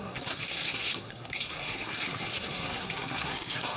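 A stream of water pouring into a metal cooking pot of raw chicken pieces, filling it to make stock; a steady splashing pour with a brief break about a second in.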